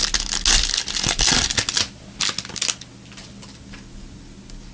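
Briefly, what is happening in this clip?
Foil trading-card pack crinkling as it is handled and torn open by hand.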